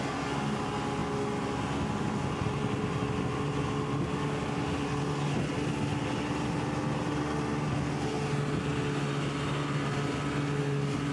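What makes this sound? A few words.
motorboat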